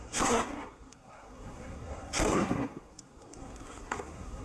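Two loud gunshots about two seconds apart at a plastic bottle pressurised with dry ice and water, which bursts and is gone, then a lighter crack about four seconds in.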